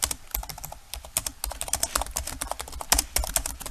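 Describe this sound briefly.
Fast typing on a computer keyboard, a dense, irregular stream of key clicks throughout.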